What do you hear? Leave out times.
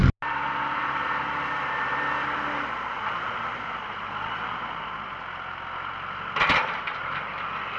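Case IH compact loader tractor's engine running and revving under load as the bucket pushes into and stirs a leaf pile, with a few sharp knocks.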